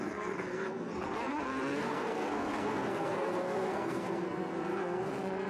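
Several off-road race trucks' engines running hard at high revs, overlapping. One pitch climbs sharply about a second in as a truck accelerates, then several hold fairly steady.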